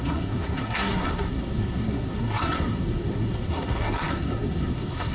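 A Stanley knife blade scraping across hardened two-part wood filler, trimming it flush with the wood. There are three short scrapes about a second and a half apart, over a steady low hum.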